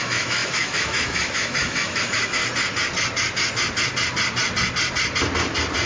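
Coin-operated kiddie train ride running along its track: a steady low rumble from the motor and wheels, with a fast, even clatter.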